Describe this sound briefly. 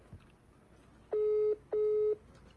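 Telephone ringback tone heard through a phone's loudspeaker.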